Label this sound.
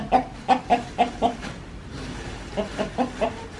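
chicken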